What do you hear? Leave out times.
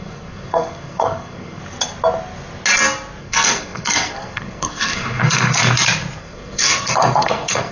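A metal ladle clinking and scraping against a wide metal pan while lifting pieces of fried fish out of vegetables: a string of separate sharp clinks.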